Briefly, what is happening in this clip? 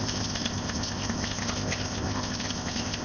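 Tempura-battered shrimp deep-frying in hot oil: a steady sizzle full of fine crackles from the bubbling oil, over a steady low hum.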